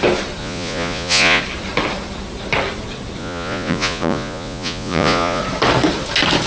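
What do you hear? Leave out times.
Scattered knocks and clunks of a door being opened and shut and of footsteps moving through a house.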